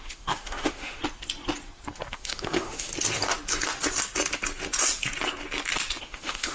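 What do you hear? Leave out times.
Close-miked eating sounds: a large marinated prawn being pulled apart and peeled by hand, and its meat bitten and chewed. These come as a dense, irregular run of small crackles and crunches.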